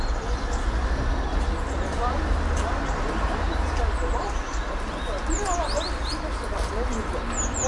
all the mornings of the ... - feb 18 2013 mon
Maribor, Slovenia, 18 February